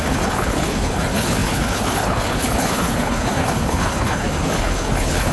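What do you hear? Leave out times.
Steady roar of busy city street traffic, with city buses among the vehicles.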